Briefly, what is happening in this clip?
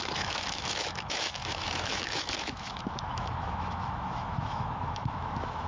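Cardboard shoebox and tissue paper rustling and crinkling as the lid comes off and a football boot is lifted out of its wrapping.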